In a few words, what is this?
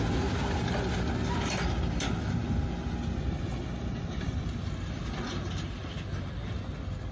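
tractor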